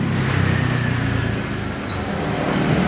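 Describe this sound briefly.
A steady low engine hum, like a running motor vehicle.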